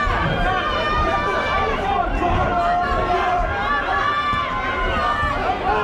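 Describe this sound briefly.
Boxing crowd shouting and cheering during a bout, many voices overlapping without a break.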